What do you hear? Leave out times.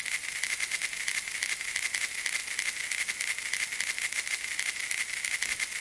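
Steady hiss with fast, continuous crackle and a high hissy edge: the surface noise of an old film soundtrack with nothing recorded on it.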